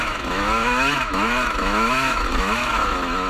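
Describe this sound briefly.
Off-road vehicle engines of ATVs and dirt bikes, revving up and down over and over through the gears, with more than one engine heard at once at times, over a steady low rumble.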